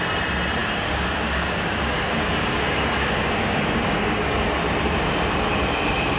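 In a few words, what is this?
rushing noise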